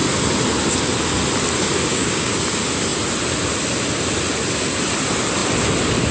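Steady rush of ocean surf breaking on a sandy beach, mixed with wind on the microphone.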